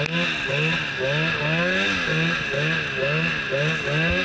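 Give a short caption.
Arctic Cat Turbo snowmobile engine revving up and down over and over as the throttle is worked through powder, its pitch rising and falling with each surge.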